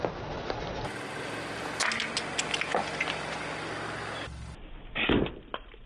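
A car tyre crushing things on asphalt: scattered sharp crackles and snaps, then one loud pop a little over four and a half seconds in as a plastic ketchup bottle bursts under the tyre.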